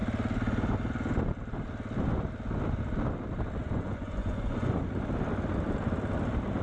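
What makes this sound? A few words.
motorcycle engine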